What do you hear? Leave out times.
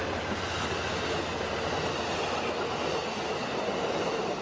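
Amtrak passenger train's horn sounding two long blasts, a short one and a final long one: the grade-crossing signal.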